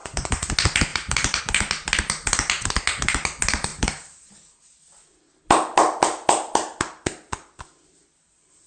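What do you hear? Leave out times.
Rapid rhythmic hand strikes of a percussive head massage.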